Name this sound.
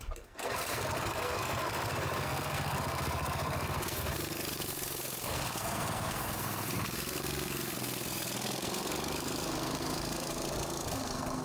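mini bike engine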